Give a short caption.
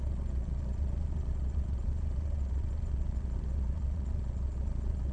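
Open-wheeled sports car engine idling steadily, heard close up from a camera mounted on the car, a low even hum that does not rise or fall.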